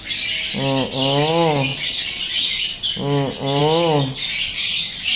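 Small birds chirping continuously. Three drawn-out low voice sounds, each about a second long, rise and then fall in pitch.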